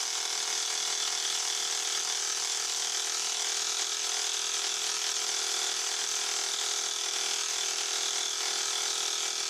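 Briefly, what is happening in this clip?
Milling machine spindle running steadily while an insert-tipped dovetail cutter takes a 20 thou cut along a cast iron cross slide: a steady machining whir with a high hiss.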